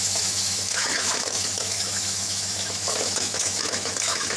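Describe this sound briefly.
Metal spoon stirring and scraping curry in a metal frying pan, clinking against the pan in several short bursts, over a steady sizzling hiss and a low hum.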